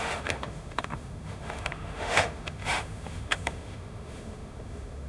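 Handling noises from an air rifle between shots: a few sharp clicks and brief rustling scuffs, the loudest scuff near the middle.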